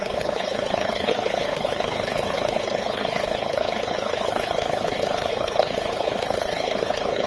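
Forklift engine idling steadily, powering the hydraulics while the mast is tilted by remote control. A low hum in the sound drops away about one and a half seconds in.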